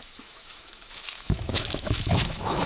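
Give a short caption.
Leaves and branches of a tree rustling as someone pushes through the foliage.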